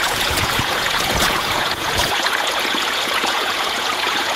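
Shallow stony woodland brook babbling, a faint steady rush of water over stones, with a few soft low knocks in the first couple of seconds.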